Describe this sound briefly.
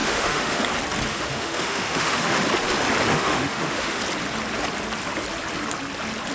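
Rushing water: a steady, surging hiss of water with no break.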